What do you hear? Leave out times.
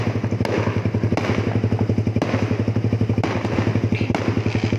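Suzuki Raider 150 carbureted single-cylinder four-stroke engine running steadily with an even pulsing exhaust note.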